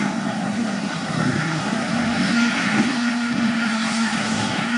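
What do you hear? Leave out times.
A self-propelled forage harvester chopping grass for silage, with a tractor and trailer running alongside: a steady engine drone with a high whine held on one pitch. It slowly grows quieter as the machines move away.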